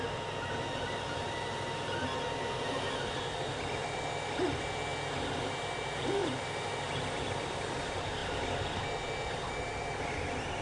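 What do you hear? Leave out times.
Creality CR-10 3D printer running a print: its stepper motors sing short tones that change pitch from move to move over the steady whir of its fans.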